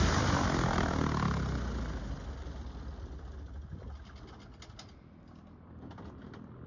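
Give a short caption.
Pitts Special biplane's piston engine and propeller running at taxi power, growing louder as the plane approaches.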